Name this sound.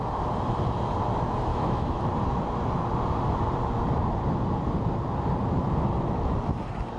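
scooter ride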